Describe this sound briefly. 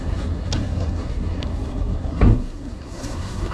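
A low steady rumble.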